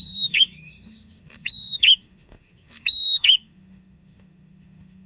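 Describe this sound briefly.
A caged prenjak singing loud, sharp chirps.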